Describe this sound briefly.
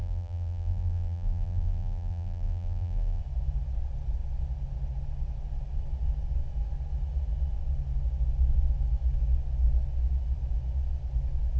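Steady low rumble of a 4x4 driving slowly along a dirt trail, heard from inside the cab: engine and tyre noise.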